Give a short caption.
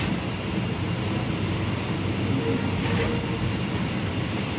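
Devagiri Express passenger train running, heard from on board: a steady rumble of wheels on the track with a few faint clicks.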